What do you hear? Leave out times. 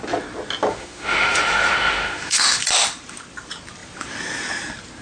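Scattered clicks, knocks and rustles of objects handled on a tabletop close to the microphone.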